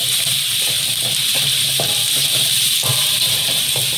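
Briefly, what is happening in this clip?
Sliced onion and garlic tipped into hot oil in a wok set off a sudden loud sizzle, which goes on steadily as they fry. A wooden spatula stirs them, with light scrapes and knocks against the pan.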